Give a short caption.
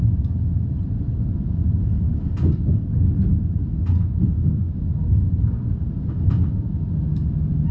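NS DDZ double-deck intercity train running between stations, heard from the driver's cab: a steady low rumble with occasional sharp clicks from the track.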